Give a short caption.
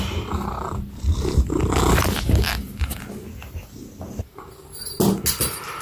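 Domestic cat purring close to the microphone, with soft knocks and rustles as it rubs its face against the phone.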